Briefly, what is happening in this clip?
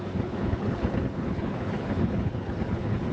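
Honda Gold Wing 1800's flat-six engine running at cruising speed on the open road, mixed with steady wind rushing over the microphone.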